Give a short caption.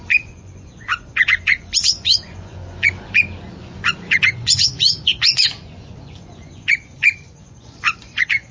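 Long-tailed shrike (cendet) singing: long runs of short, sharp, high chirps.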